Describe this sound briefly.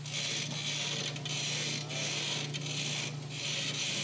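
Toyota Tacoma pickup's V6 engine running at low speed as the truck crawls over a dirt trail, a steady low drone.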